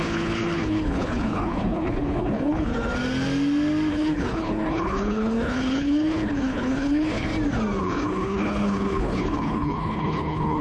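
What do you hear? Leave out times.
Nissan S15 drift car's 2JZ straight-six running under load, its note climbing and dropping again and again as the throttle is worked and gears change, heard from inside the cabin.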